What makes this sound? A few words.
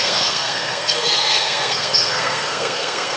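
outdoor ambience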